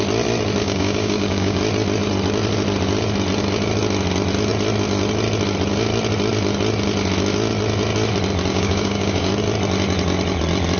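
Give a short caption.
ENJOMOR 10cc Whippet single-cylinder four-stroke flathead (side-valve), water-cooled petrol model engine running fast and steady.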